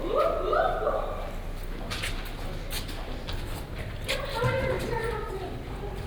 Arset Ben Chebi, Marrakesch, Marokko - kids playing in echoing street
kids play soccer in a narrow street, with a flattering echo
(Sony D50, OKM2)